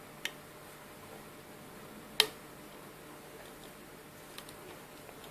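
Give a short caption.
Small irregular clicks and taps of a plastic hook tool and rubber bands against the plastic pegs of a Rainbow Loom as bands are hooked and lifted, about a dozen in all.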